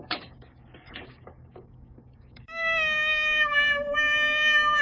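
A cat gives one long, drawn-out meow, held at a steady pitch and dipping slightly near its end, starting a little over halfway through. Before it there are only a few faint taps.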